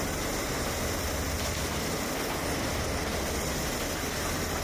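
Steady low engine rumble under an even hiss, like a vehicle engine running.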